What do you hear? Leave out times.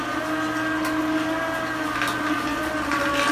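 A vertical slow juicer's motor running steadily while juicing carrots, a steady hum with a few faint clicks.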